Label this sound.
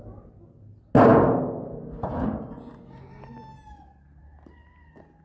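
animal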